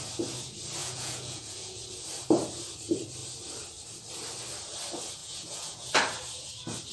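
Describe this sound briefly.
A handheld whiteboard eraser rubbing back and forth across a whiteboard, wiping off marker writing, with a few sharp knocks along the way.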